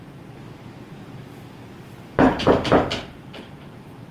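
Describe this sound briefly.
Knocking on a wooden door: a quick set of three or four knocks.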